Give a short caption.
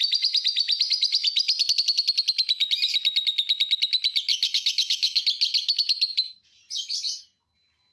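Caged lovebird doing its long 'ngekek' chatter.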